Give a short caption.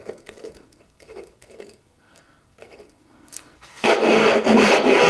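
Backsaw cutting dovetail tails into an alder board.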